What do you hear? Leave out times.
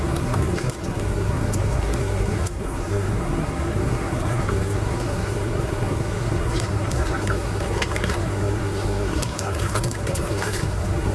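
Small splashes, drips and trickling of water as a hand works a crayfish about in a shallow tub, over a steady machine hum that runs throughout.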